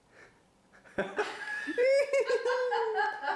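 A woman laughing, starting suddenly about a second in after a quiet start.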